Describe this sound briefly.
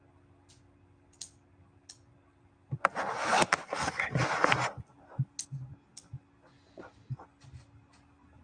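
Close handling noise near a computer microphone: a few scattered clicks.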